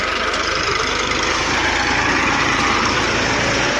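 Farmtrac 60 tractor's diesel engine running steadily.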